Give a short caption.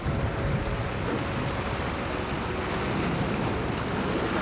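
Sea surf breaking and washing over rocks, with wind buffeting the microphone.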